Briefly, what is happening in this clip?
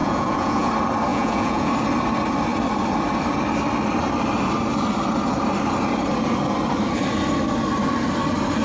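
Propane roofing torch burning steadily and loudly as its flame is played over icy concrete and pavers.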